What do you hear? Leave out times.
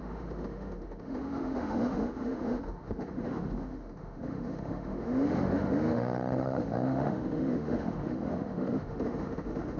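Dirt bike engine pulling along a trail, its pitch climbing and dropping back again and again as the throttle is opened and closed.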